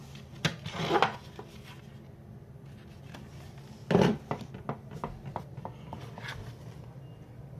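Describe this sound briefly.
Handling noise of toys being picked up and shown: scattered knocks, rubbing and rustling.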